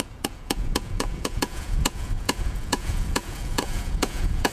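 Rapid, even hammer strikes on barbed wire and a fence staple at a wooden corner post, about four to five a second, each hit ringing briefly. Wind rumbles on the microphone underneath.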